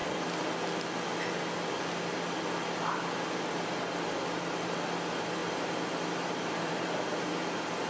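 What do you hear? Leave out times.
A Mazak 510C vertical machining center's spindle whines at a steady pitch.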